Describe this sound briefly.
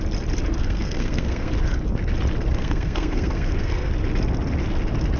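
Wind buffeting an action camera's microphone while a mountain bike rolls fast along a dirt trail. Knobby tyres crunch over the ground and the bike keeps up a steady stream of small rattles and clicks over bumps.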